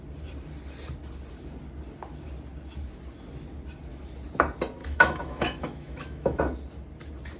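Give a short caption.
Wooden rolling pin rolling a thin sheet of dough on a countertop: soft rubbing.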